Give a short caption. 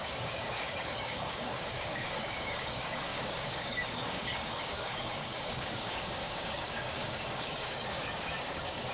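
A jaw crusher module running with a steady, unchanging mechanical noise that carries a faint high whine. No distinct crushing impacts or glass breaking can be picked out.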